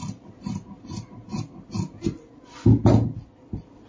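Tailor's scissors snipping through suit fabric, about three short cuts a second, then one loud knock about three seconds in as the scissors are put down on the table.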